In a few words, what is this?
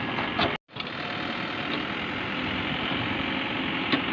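engine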